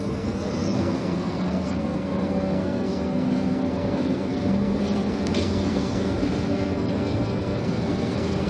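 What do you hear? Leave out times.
Scania K270IB bus's five-cylinder diesel engine running under load while the bus drives, heard from inside the cabin. Its pitch climbs slowly as the bus gathers speed.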